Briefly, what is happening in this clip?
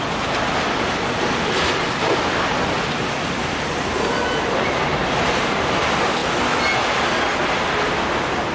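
A high-reach demolition excavator working, its engine and hydraulics running steadily under a dense wash of crunching and clattering from breaking concrete and falling debris, with many small knocks scattered throughout.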